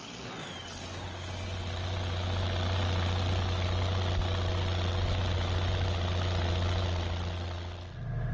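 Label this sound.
tractor engine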